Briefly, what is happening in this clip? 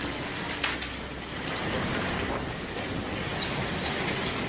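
Storm wind and torrential rain, a steady loud rush of noise that swells and eases with the gusts.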